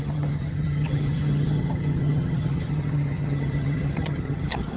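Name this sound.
vehicle engine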